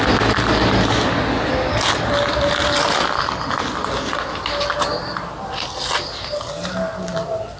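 Footsteps crunching lightly on gravel, with scattered small crackles and clicks, louder in the first two seconds and quieter after.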